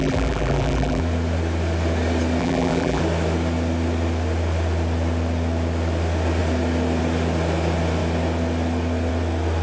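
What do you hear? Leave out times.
Propeller aircraft engine droning steadily in flight, heard from inside the cabin.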